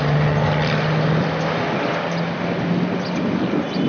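Road traffic: a motor vehicle passing with a steady low engine hum and tyre noise, loudest in the first second.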